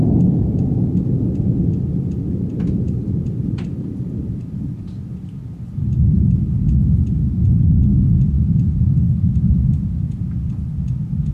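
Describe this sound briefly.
Two long peals of thunder rumbling low.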